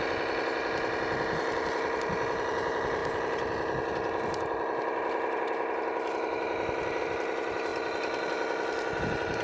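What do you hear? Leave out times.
Engine sound from a radio-controlled truck's sound unit, a simulated diesel running at a steady, unchanging pitch, with faint irregular low rumbles beneath.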